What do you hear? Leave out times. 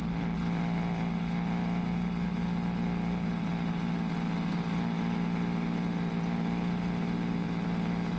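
Pro 4 dirt-track race car's four-cylinder engine running steadily at low revs, heard from inside the cockpit, with one strong unchanging drone and no revving.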